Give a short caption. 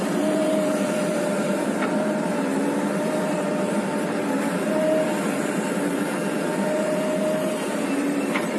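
JCB 3DX backhoe loader's diesel engine running steadily under hydraulic load while digging, its drone wavering a little in pitch.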